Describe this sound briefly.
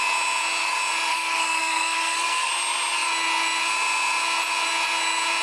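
Dremel rotary tool running with a steady high whine, its felt polishing pad and metal polishing paste spinning inside a brake master cylinder bore to polish out built-up crud. Its pitch steps slightly up and down several times.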